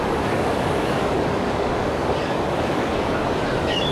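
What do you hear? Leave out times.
Ocean surf.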